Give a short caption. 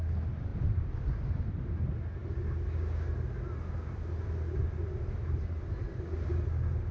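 Boat engine running steadily under way, a constant low hum, with wind on the microphone and water rushing past the hull.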